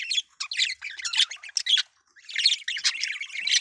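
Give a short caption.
Budgerigar chattering: rapid runs of high chirps and scratchy warbles that break off briefly a couple of times, with a few dull bumps underneath.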